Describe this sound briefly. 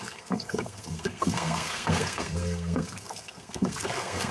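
Small boat being rowed on a river.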